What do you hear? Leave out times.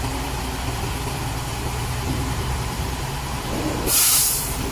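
Isuzu Giga 6x4 dump truck's diesel engine running steadily at idle as the tipper body lowers.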